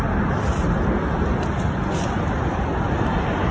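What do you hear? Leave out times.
Steady background road traffic, a low even rumble of passing cars, with a few louder vehicles swelling past and fading now and then.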